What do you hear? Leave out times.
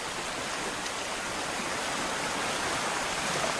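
Sea surf breaking on a shore.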